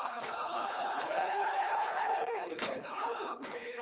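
A group of men chanting an Urdu nauha (lament) in unison, kept in time by sharp chest-beating slaps (matam), about one slap every three-quarters of a second. The slaps pause in the middle while a long sung line is held, then resume near the end.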